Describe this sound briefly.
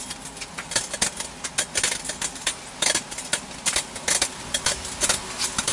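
Small steel T-nuts clicking and clinking against each other and against the aluminum profile as they are handled and slid into its slots.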